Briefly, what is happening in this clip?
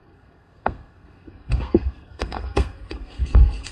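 Trading cards and a foil card pack handled on a wooden table.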